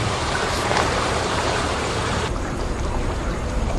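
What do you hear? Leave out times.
Floodwater of a river in spate rushing fast under a bridge, a steady loud rushing, with a low steady hum beneath it for much of the time.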